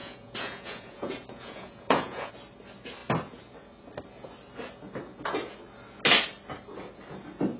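A string of irregular knocks and clinks from hard objects being handled, the loudest just past six seconds in.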